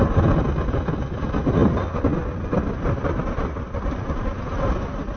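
Motorcycle being ridden at about 40 km/h: a steady low rumble of engine and road noise.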